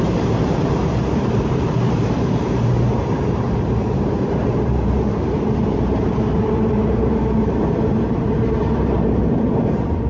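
Sydney Trains double-deck electric train departing from an underground platform, a steady rumble that carries on as the train runs off into the tunnel and eases slightly near the end.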